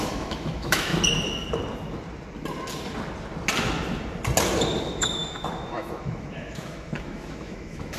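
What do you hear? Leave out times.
Badminton doubles play in a large hall: sharp racket strikes on the shuttlecock and footfalls on the wooden court, with players' voices and a few short high squeaks.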